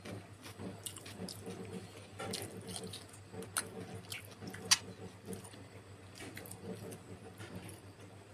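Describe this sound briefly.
Close-up chewing of soft steamed pork momos, with wet mouth smacks and sharp clicks.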